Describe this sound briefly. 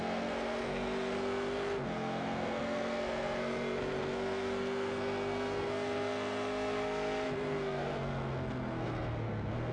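Dodge Hemi Challenger race car's V8 engine at full racing load, heard from inside the car.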